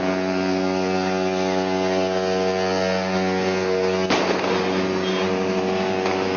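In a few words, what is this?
fireworks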